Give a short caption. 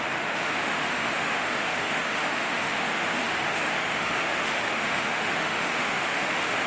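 Heavy rain falling steadily, a dense even hiss of rain on roofs and trees.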